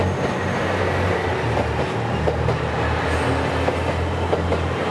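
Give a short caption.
KiHa 189 series diesel multiple unit (Hamakaze limited express) pulling out of the station, its diesel engines running under power with wheels clicking over the rail joints.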